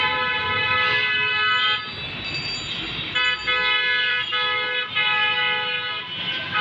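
Vehicle horn honking repeatedly: one long blast of about two seconds, then a string of shorter blasts, over street noise.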